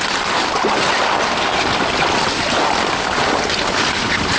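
Water splashing and water hyacinth leaves rustling as a man in the water pulls at a dense mat of the plants, clearing a way for a wooden pirogue choked in by the weed.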